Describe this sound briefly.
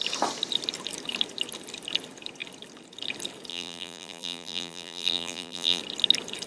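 Water dripping: an uneven patter of small drips and ticks.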